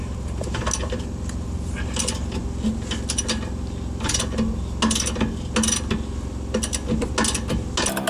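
Socket ratchet wrench clicking in short runs as it is swung back and forth, loosening the rear shock's lower 18 mm bolt, over a steady low hum. Near the end the clicking turns into a fast, even run.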